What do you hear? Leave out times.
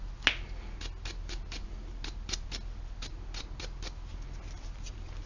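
Bronze brush scrubbing the oily, dirty action parts of a Lakefield Savage 64B .22 rifle.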